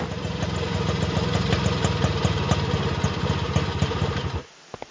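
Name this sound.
auto-rickshaw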